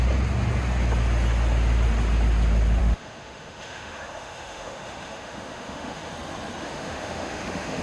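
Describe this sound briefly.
Off-road trucks driving through a shallow creek and along a muddy trail: engines running as a low rumble, with the rush and splash of tyres in water.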